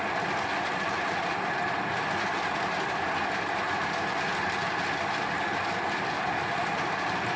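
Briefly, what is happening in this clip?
Steady, even mechanical hum with a faint high whine.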